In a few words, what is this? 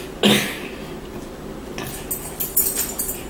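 cough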